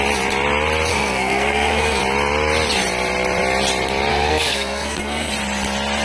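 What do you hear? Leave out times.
Backpack brush cutter's small petrol engine running at high revs while its blade sweeps through dry grass, the pitch wavering up and down.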